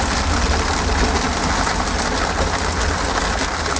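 Heavy rain beating on the velomobile's shell as it rolls along, with a deep, steady rumble underneath.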